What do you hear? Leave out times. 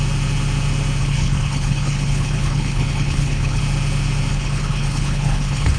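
Truck engine running at a steady speed.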